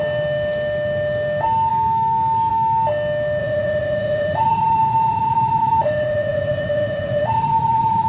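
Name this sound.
level crossing alarm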